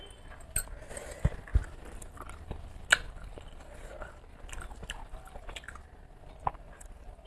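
Close-up chewing and wet mouth sounds of a person eating rice and fish curry by hand, with scattered sharp clicks and smacks.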